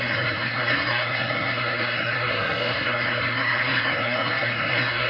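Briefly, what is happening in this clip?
Steady hiss of the idling steam sound played through the speaker of a 1:29-scale Union Pacific FEF-3 #844 model steam locomotive converted to MTH PS3 sound, standing still with its smoke unit running.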